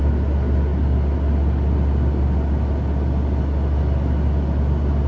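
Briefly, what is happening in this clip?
Steady low mechanical hum with an even rush of air noise from a machine running in the workshop, unchanging throughout.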